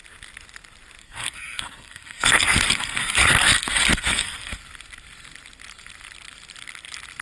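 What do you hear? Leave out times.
Snowboard riding through deep powder: a soft hiss of snow under the board with light knocks.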